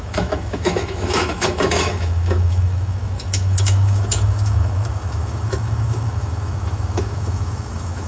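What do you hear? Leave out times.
Sheet-metal cover of a breaker panel being fitted back onto the box: scattered light metallic clicks, scrapes and knocks, over a steady low hum.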